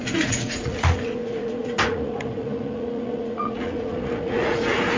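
Steady electrical hum inside a stainless-steel elevator car. A sharp click about a second in and a lighter knock about two seconds in come as the elevator panel is worked with a key in hand.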